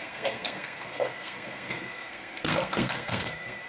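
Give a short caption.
A few knocks and clatters of tools and parts being handled on a workbench.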